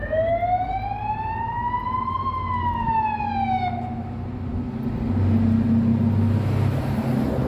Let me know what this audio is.
Sound effects > Vehicles
12s sound of ambulance siren